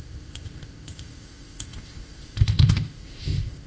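Computer keyboard being typed on, entering a stock ticker symbol: a few light key clicks, then a louder cluster of clicks with dull low thumps near three seconds.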